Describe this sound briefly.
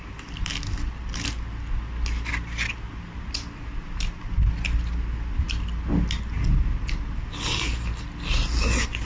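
Close-up chewing and crunching of crispy deep-fried whole small birds, skin and small bones cracking between the teeth in irregular sharp crunches, with the fried birds torn apart by hand.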